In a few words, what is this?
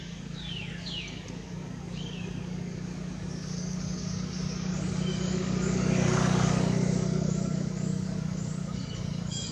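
vehicle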